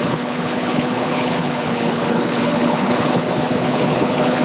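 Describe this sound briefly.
John Deere 4730 self-propelled sprayer's diesel engine running at a steady, unchanging pitch as the machine drives through tall corn, with an even hiss over the hum.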